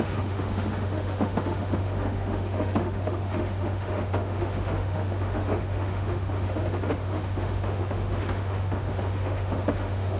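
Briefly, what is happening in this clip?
Electric tram running along the track, its wheels clicking over the rail joints amid steady running noise.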